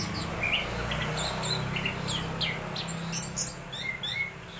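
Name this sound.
thrush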